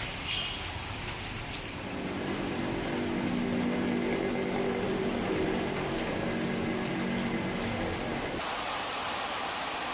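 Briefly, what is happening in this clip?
Heavy monsoon rain pouring steadily onto floodwater.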